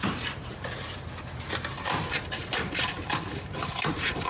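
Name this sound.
tools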